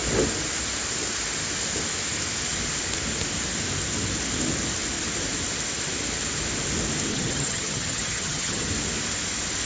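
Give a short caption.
Steady rain falling in a heavy thunderstorm, with thunder rumbling low throughout.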